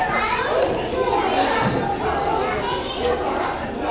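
Background babble of young children playing and people talking in a gym hall, with no single voice standing out.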